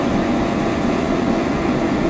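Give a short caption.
Victorian Railways diesel-electric locomotives X31, B74 and T378 idling while standing, a steady engine rumble with a faint steady whine.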